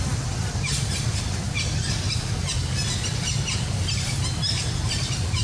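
Birds chirping in quick, repeated short high calls from about half a second in, over a steady low outdoor rumble.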